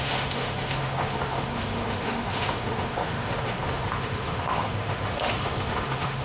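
Gloved hands handling a whole raw redfish on a plastic cutting board: the disposable plastic gloves crinkle and the wet fish squelches and taps against the board in scattered small sounds, with two sharper taps about four and a half and five seconds in. A faint low hum runs underneath.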